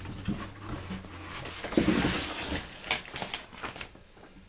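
Hard plastic CGC slabs holding graded comic books being handled: light clicks and taps, with a rustling, sliding stretch about one and a half seconds in.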